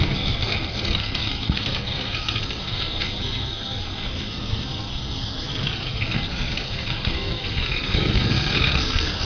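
Tomy Plarail C12 toy steam locomotive running on blue plastic track: the steady rattling whir of its small battery motor and gearbox, with the wheels clattering over the track. A single sharp click about one and a half seconds in.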